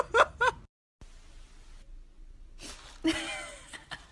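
A German Shepherd whining in four short, rising yelps in quick succession, cut off abruptly about a second in. Then low room noise with a few faint voice-like sounds about three seconds in.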